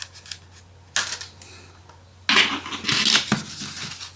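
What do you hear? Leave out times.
Hands unpacking a boxed RAM kit.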